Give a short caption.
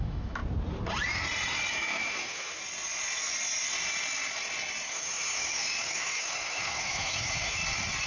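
Makita plunge track saw running along its guide rail, cutting through deck boards to trim their ends. It runs in three long stretches with two short pauses, a steady motor whine under the cutting noise.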